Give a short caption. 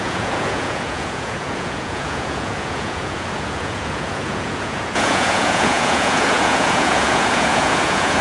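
Flood-swollen creek rushing over its banks and spilling across a ledge, a steady loud wash of water. It slowly fades.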